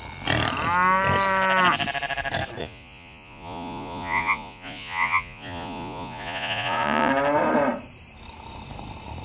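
Cow mooing twice in long calls, with two short higher animal calls between them, over a steady thin high-pitched background tone.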